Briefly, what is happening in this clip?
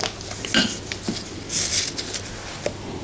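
Scattered metallic clicks and knocks as a Royal Enfield J-series engine's unbolted aluminium side cover is worked loose from the crankcase by hand.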